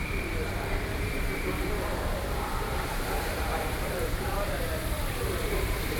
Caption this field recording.
Traffic Noise, Sound of conversation among workers, Community broadcasting, Sony PCM D50, Binaural recordings